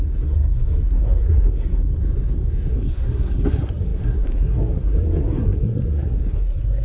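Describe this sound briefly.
Wind buffeting the microphone of a camera on a cyclocross bike ridden at race speed, a loud steady low rumble, with a few sharp clicks and knocks from the bike over rough ground.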